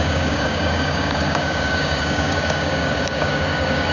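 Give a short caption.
Two EMD GP40 diesel-electric locomotives, each with a turbocharged V16 engine, running coupled together at low speed, a steady low engine drone with a steady high whine over it. Scattered sharp clicks break through it now and then.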